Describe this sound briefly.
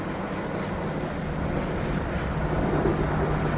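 Train running past on the track.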